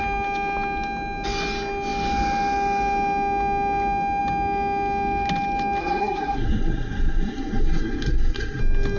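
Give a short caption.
Steady electrical hum made of two low tones.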